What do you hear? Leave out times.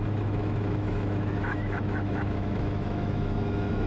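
Classic Mini Cooper S rally car cruising at a steady speed in top gear, heard from inside the cabin: the engine runs evenly with the whine of its straight-cut gearbox.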